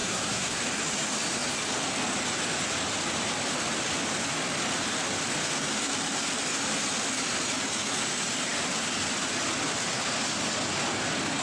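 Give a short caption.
Freight train of lorry trailers on rail wagons passing close by.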